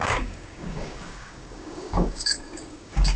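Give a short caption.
Fabric being folded and pressed with a steam iron on an ironing board.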